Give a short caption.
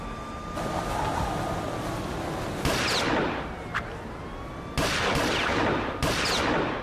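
Home-made foley for web-swinging: a series of whooshes, several opening with a sharp snap like a web-shooter firing, over a faint wavering siren-like wail.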